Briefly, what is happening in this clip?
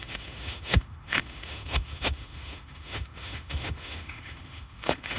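A metal digging blade scraping and crunching into earth and dry bamboo leaf litter around a bamboo shoot, in irregular strikes and scrapes as the soil is dug away.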